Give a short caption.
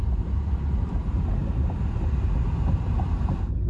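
Road vehicle in motion.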